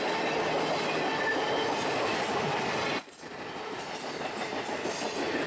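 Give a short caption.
Double-stack intermodal freight train's container well cars rolling past at close range, a steady noise of steel wheels running on the rails.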